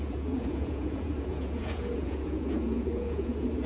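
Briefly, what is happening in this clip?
A loft full of racing pigeons cooing continuously, many birds at once. A few short, sharp clatters break in.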